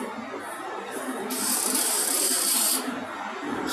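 Small geared DC motor of a robot arm's gripper whirring for about a second and a half as the claw closes to grip an object.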